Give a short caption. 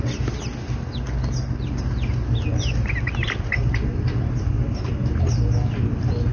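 Chickens at a treat of watermelon rind.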